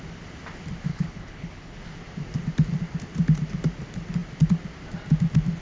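Typing on a computer keyboard: a run of irregular keystrokes beginning a little over half a second in.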